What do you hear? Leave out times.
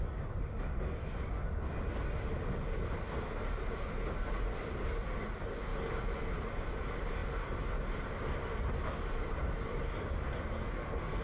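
New York City subway car running along the track, heard from inside the car.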